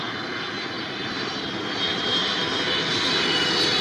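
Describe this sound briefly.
Jet airliners on final approach, heard one after the other: an Airbus A350-900's engine noise passing and fading.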